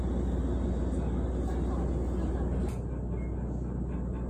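Pingxi Line diesel railcar running along the track: a steady low rumble and running noise heard from inside the carriage. There is one sharp click about three seconds in, and the sound is a little quieter after it.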